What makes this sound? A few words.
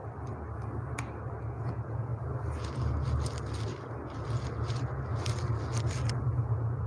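rumble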